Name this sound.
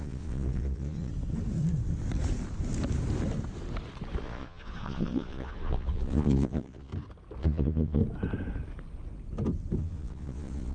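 fish splashing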